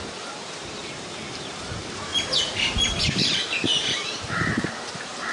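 Small birds chirping in short, high calls from about two seconds in, with a few dull taps as a peahen pecks grain from a wooden plank feeder.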